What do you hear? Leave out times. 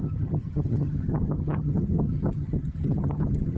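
Gusty wind buffeting the microphone on a boat in choppy water, with the splash of waves against the hull.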